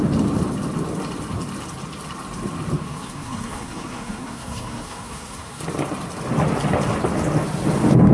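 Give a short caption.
Steady rain with thunder.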